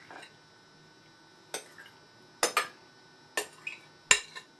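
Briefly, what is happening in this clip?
A metal spoon clinking and scraping against a glass mixing bowl and a china serving platter as salad is scooped out.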